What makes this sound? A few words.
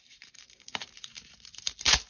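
plastic wrapping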